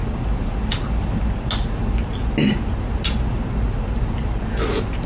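Eating sounds: about six short, sharp clicks and mouth smacks spread over a few seconds as a metal fork picks at food in a plastic container and food goes to the mouth. A faint steady low hum sits underneath.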